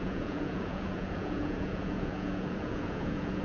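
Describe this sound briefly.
Steady rumble of a railway terminus, with a low hum from the trains that fades in and out.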